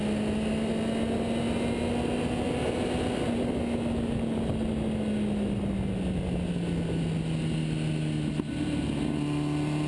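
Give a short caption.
Kawasaki Ninja motorcycle engine running under way with wind rushing past. The engine pitch rises and falls through the bends, with sudden steps at several gear changes.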